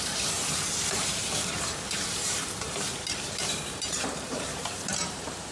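Chicken pieces with dried red chillies frying in oil in a stainless steel pan, sizzling with a steady hiss as they are stirred. Cooking utensils scrape and clack sharply against the metal pans several times, mostly in the second half.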